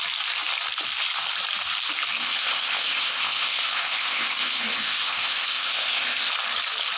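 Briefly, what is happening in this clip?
Coated chicken pieces for chicken 65 deep-frying in hot oil in a pan: a steady, crackling sizzle.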